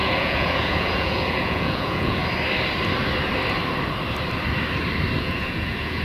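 Airbus A320-232's two IAE V2500 turbofan engines running steadily at idle on the ground: a high, even whine of several tones over a low rumble, with no spool-up.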